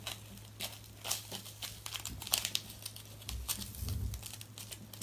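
A small plastic sachet crinkling and rustling in short, irregular crackles as it is handled and tipped to pour bouncy-ball crystals into a ball mould.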